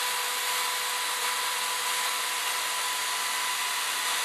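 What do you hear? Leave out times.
Electric drill boring into a smartphone's glass screen, the bit grinding with a loud hiss.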